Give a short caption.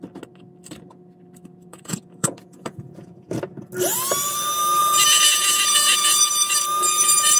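Dremel rotary tool on a flexible shaft drilling a hole in a dome-shaped stand base.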